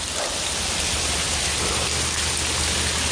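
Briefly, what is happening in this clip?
Steady rain mixed with small hail pouring down, with a few sharp ticks of stones striking near the microphone.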